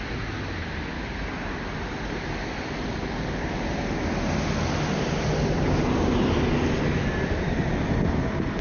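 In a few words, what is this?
train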